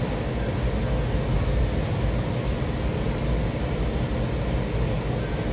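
Steady low rumble with an even hiss: continuous background room noise.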